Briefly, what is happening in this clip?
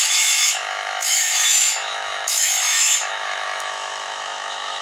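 Electric grinder motor running, its abrasive disc grinding the teeth of a band saw blade one by one.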